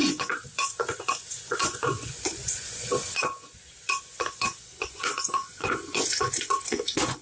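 Wooden spatula stirring lightly browned onions and green chillies in hot oil in a pressure cooker: irregular scrapes and knocks against the pot, with the oil crackling.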